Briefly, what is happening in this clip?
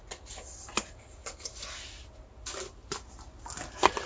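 Pokémon trading cards being handled: faint, scattered flicks and brief slides of card stock as cards are leafed through and set down.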